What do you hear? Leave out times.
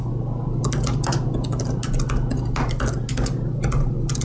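Typing on a computer keyboard.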